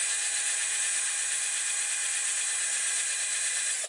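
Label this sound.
electric drill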